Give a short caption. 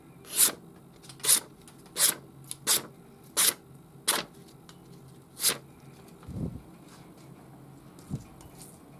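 Paper being sliced by a freshly sharpened knife blade in a paper-cutting sharpness test.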